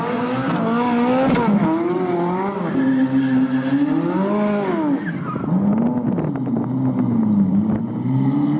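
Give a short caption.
Ferrari F40's twin-turbo V8 revving up and down with tyre squeal as the car spins donuts.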